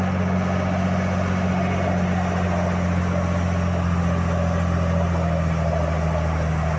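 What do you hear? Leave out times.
A rigid inflatable pilot boat's engine running steadily under way, a constant low drone with water rushing along the hull.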